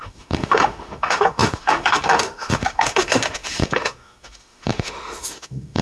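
Pokémon trading cards being handled and put down by hand: a run of quick clicks and taps for about four seconds, a brief brushing sound about four and a half seconds in, then a few more taps near the end.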